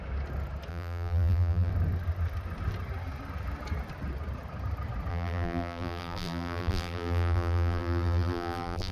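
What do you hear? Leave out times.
Car and road traffic noise: a steady low rumble with a handful of sharp clicks or knocks scattered through it.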